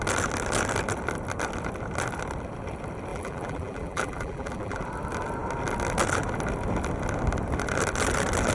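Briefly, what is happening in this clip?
Wind rush and road rumble from a fast-ridden electric bike on rough, broken pavement, with several sharp knocks and rattles where it hits bumps, and a faint steady whine underneath.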